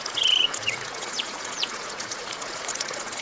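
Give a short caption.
Steady rush of a waterfall with songbirds calling over it; the bird notes are the loudest sounds.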